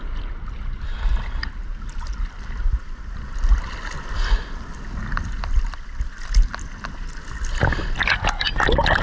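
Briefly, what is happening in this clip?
Sea water splashing and sloshing at the surface.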